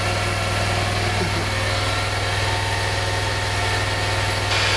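Engine-driven machinery of a bead cavity-wall insulation injection rig running steadily: a low hum with a fast, even beat. A hiss rises over it near the end.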